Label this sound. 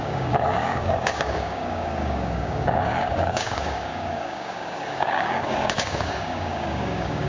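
car exhaust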